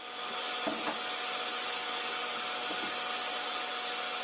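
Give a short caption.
DeWalt compound miter saw running and cutting through two 2x4 boards at once, with a steady motor whine.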